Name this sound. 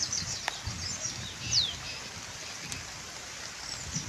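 bird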